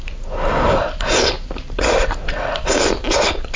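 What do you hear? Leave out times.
Close-miked eating: noodles slurped up from a bowl in repeated short slurps, with wet chewing between them.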